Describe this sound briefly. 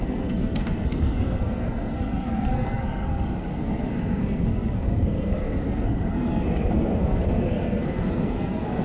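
Wind and lapping water around a fishing kayak.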